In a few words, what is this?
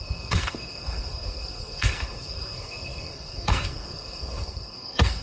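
hatchet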